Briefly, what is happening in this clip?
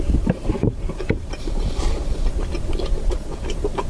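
Close-up eating sounds: chopsticks and a ceramic spoon clicking and scraping in a bowl of spicy red broth, with slurps and chewing in between.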